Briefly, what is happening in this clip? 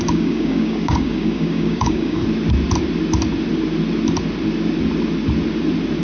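Scattered clicks of a computer mouse and keyboard at irregular intervals, over a steady low hum in the room.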